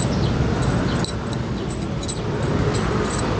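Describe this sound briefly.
City street ambience heard while walking: a steady low rumble of traffic with many short, high-pitched ticks over it.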